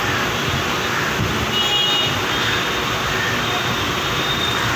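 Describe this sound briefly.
Arihant vertical key-cutting machine's motor running steadily while a duplicate key is cut.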